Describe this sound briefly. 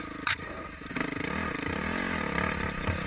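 Dirt bike engine riding a rough dirt trail, revving up and falling back again and again with the throttle.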